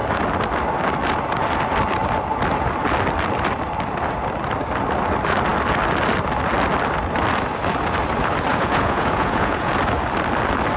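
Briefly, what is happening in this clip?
Wind buffeting a microphone held out of a moving passenger train's window, over the train's running noise on the rails.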